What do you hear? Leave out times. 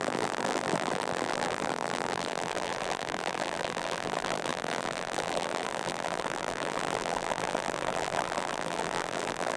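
Steady rushing noise of water and wind, an even roar with no engine note or other distinct events, unchanging throughout.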